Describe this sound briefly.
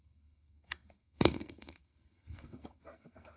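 Scattered plastic clicks and knocks as the bottom cover of a Bissell PowerForce bagless vacuum is handled and fitted back over the roller.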